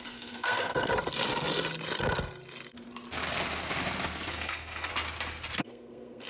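Dry instant ramen noodle block being crushed and broken up by hand over a pot, a loud crackling crunch with wrapper crinkling. It is followed by a duller, muffled noise that stops with a sharp click.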